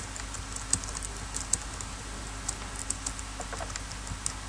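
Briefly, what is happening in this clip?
Typing on a computer keyboard: a quick, irregular run of key clicks.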